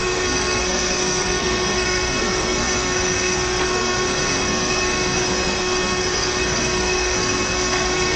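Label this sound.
mains hum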